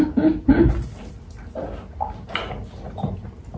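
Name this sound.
human voice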